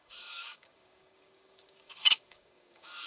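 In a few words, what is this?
handling noise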